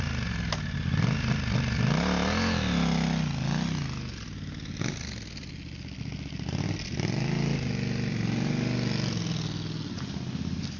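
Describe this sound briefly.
Triumph Scrambler 1200's parallel-twin engine running through a TEC Flank 2-into-1 exhaust and short silencer: idling steadily.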